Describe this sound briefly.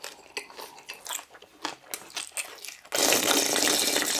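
Loud slurps of curry ramen.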